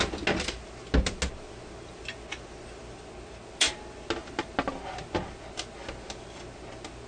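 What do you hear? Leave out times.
Irregular clicks, knocks and clatter from hands handling a wooden radio-phonograph cabinet and its record-player mechanism, with a few louder thuds among them.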